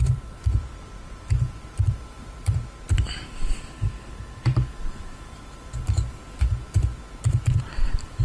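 Computer keyboard typing: soft, irregular keystrokes in short runs as a name is typed.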